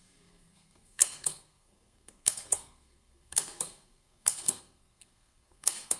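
Momentary push-button light switches pressed over and over, about once a second, six times in all. Each press gives a pair of sharp clicks, one as the button goes down and one as it springs back. Each pulse steps the impulse relay, switching the bulb on and off.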